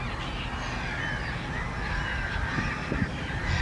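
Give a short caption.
A flock of waterbirds calling continuously, many short calls overlapping into a dense chatter.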